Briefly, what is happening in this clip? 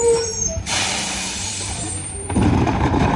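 Mack MRU rear-loader garbage truck running at idle. Its engine speeds up louder a couple of times, and there are sharp metallic knocks and clanks.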